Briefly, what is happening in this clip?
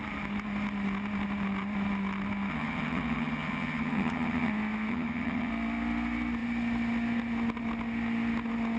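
Formula BMW race car's 1.2-litre BMW four-cylinder engine at high revs, heard onboard at racing speed.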